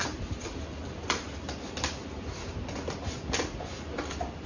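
Packaging being handled and opened, crinkling and rustling in irregular crackles and small clicks over a low steady hum.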